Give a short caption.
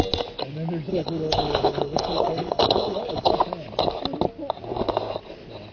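A group of people talking a few metres away, mostly unclear.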